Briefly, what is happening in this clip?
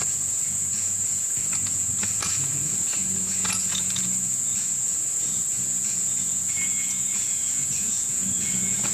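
Steady, high insect chorus.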